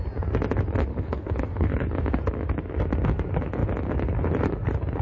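Aerial fireworks display: many shells bursting at once in a rapid, continuous barrage of bangs and crackling over a steady low rumble.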